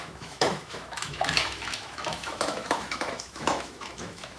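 Small dog eating dry kibble from a stainless steel bowl: irregular faint crunching, with kibble clinking against the metal bowl.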